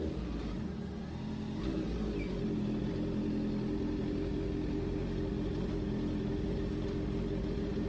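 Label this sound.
motorcycle engine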